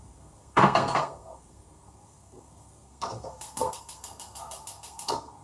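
A pot clatters down on the gas stove about half a second in. Later a quick run of sharp clicks, about eight a second for under two seconds, comes from the gas stove's igniter as a burner is lit, with a few light knocks of cookware among them.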